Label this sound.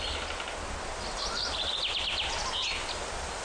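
birds, track loader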